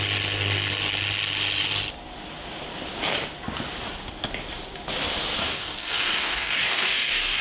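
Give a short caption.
Electrolytic weld cleaner's brush wand working over a weld, the electrolyte sizzling and fizzing as current passes, with a low electrical hum under the first pass.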